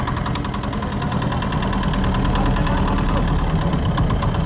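Boat engine running steadily with a fast, even knocking beat.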